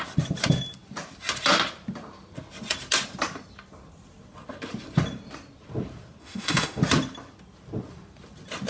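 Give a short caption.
A knife cutting a lemon into pieces on a cutting board.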